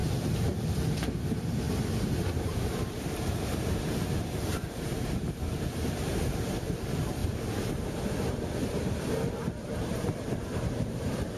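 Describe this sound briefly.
Running noise of a narrow-gauge train hauled by steam locomotive 99 6101, heard from on board, mixed with steady wind buffeting the microphone.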